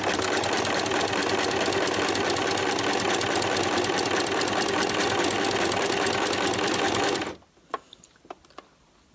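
Electric home sewing machine running steadily at speed, its needle stitching a seam through fabric, then stopping abruptly about three-quarters of the way through, followed by a few light clicks.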